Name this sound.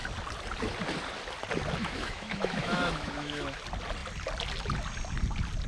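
wind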